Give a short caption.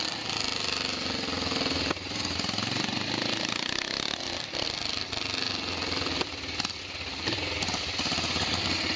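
The 441 BSA Metisse's single-cylinder four-stroke engine running loud and continuously under race throttle, heard from on board the motorcycle, with the level dipping briefly a few times.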